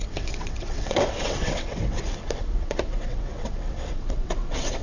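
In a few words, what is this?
cardboard box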